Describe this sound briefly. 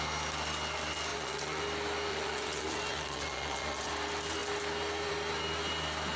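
Vintage vacuum cleaner motor running steadily with a whine.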